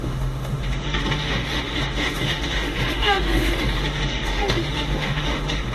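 A vinyl record playing in the room, heard faintly through a phone microphone: surface noise with a voice-like sound from the record coming in about half a second in.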